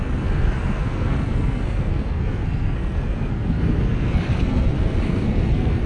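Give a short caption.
Wind buffeting the microphone of a bicycle-mounted Manta MM355 action camera while riding, a steady low rumble mixed with traffic noise from the road alongside.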